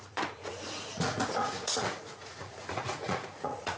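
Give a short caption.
Irregular clicks and light clanks of a dog nosing into an open mailbox and mouthing a bean bag out of it, the box knocking and rattling as he works.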